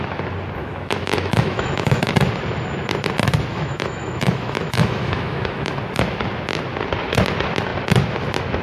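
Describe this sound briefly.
Aerial fireworks display: a dense run of bangs and crackling bursts from shells going off overhead.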